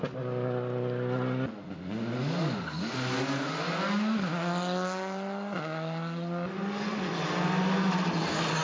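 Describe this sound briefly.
Škoda Fabia rally car's turbocharged four-cylinder engine revving hard at stage speed, its pitch climbing and dropping over and over through gear changes and corners, with tyre squeal.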